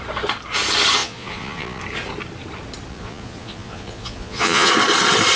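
Spicy ramen noodles being slurped into the mouth: two slurps, a short one about half a second in and a longer one near the end, with quieter mouth sounds between.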